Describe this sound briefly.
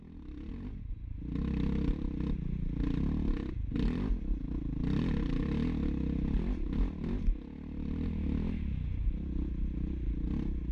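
Enduro dirt bike engine running hard, recorded on board, with the clatter and scrape of the bike working over rough ground.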